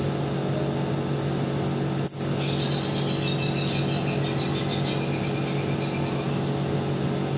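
Lovebird giving a sharp call about one and a half seconds in, then a long, rapid, evenly pulsed chattering trill (the 'ngekek') that keeps going, over a steady low hum.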